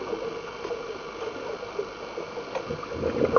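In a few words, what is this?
scuba bubbles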